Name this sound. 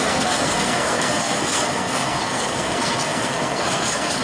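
freight train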